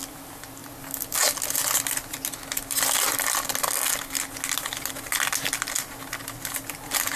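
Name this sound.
card pack wrapper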